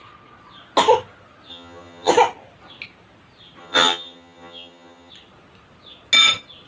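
Four short coughs, one to two seconds apart, the last the loudest.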